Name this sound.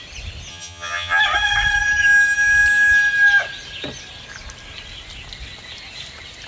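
rooster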